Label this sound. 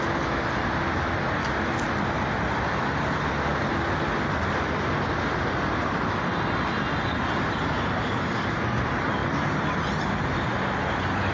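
traffic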